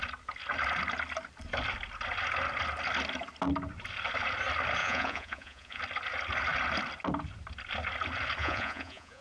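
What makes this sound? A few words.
paddleboard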